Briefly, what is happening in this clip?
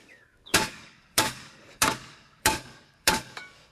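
Steel pry bar striking and levering the steel locking ring of a split rim, working the ring into its seat on the wheel.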